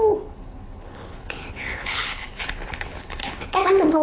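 A short cry that rises then falls, right at the start. Then, around the middle, about a second of dry crackling and rustling as a large baked mooncake is broken apart and handled.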